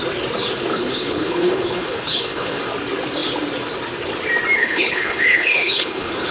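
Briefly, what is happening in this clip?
Small songbirds calling: scattered short high chirps throughout.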